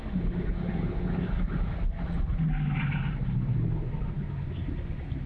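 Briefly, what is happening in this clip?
Mitsubishi Lancer Evolution X's 2-litre turbocharged four-cylinder engine driven hard on a race track, heard from inside the cabin over a steady low road rumble.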